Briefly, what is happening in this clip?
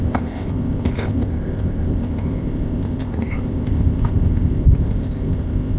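Scattered light clicks and small knocks of a plastic CPU cooler fan being handled and fitted against the metal fins of a tower heatsink, over a low steady hum.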